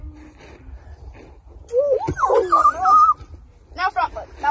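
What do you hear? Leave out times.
Children's voices calling out and shouting without clear words.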